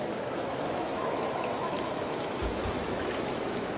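Steady running water from an indoor fountain pool.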